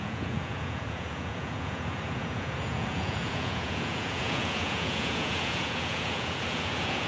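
Steady rushing rumble of the SS Badger car ferry manoeuvring to dock, with propeller wash churning the water at the stern; the hiss of the churning water grows louder about four seconds in.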